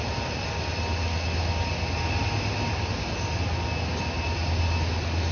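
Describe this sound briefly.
HŽ 2044-series (EMD GT22HW-2) diesel-electric locomotive hauling a passenger train into the station: a steady low rumble under growing rolling noise, with thin high wheel squeal.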